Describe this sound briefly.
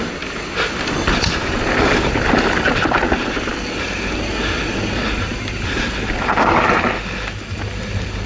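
Wind buffeting the action camera's microphone as an Intense M16 downhill mountain bike rolls fast along a dirt trail, its tyres rumbling over the ground and the bike rattling.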